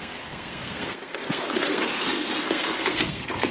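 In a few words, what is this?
water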